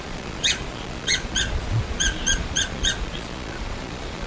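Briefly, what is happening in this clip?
Pug whimpering.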